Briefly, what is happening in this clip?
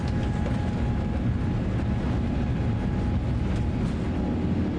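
Cabin noise of an Airbus A350-900 on its takeoff run and initial climb: the Rolls-Royce Trent XWB engines at takeoff thrust make a steady, loud drone over a deep rumble, with a steady low hum.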